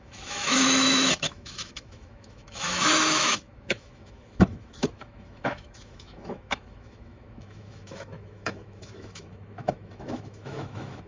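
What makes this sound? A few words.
cordless drill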